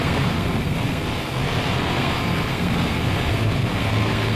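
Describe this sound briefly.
Steady rushing noise, like wind or surf, with a low hum underneath.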